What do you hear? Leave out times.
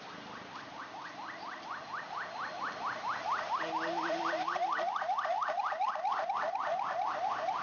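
Street traffic running by.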